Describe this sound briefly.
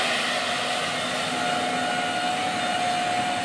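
Case IH Magnum 400 tractor working under load, pulling a 40-foot Case IH 550T precision air drill through corn stubble while no-till seeding: a steady engine drone with one constant high whine.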